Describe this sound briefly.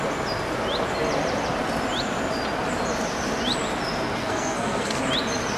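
Small birds chirping over a steady rushing background.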